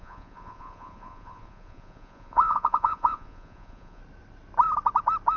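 Zebra dove (local perkutut) cooing. A soft run of short coos comes first, then two loud bursts of about six quick, clipped coo notes each, about two seconds apart.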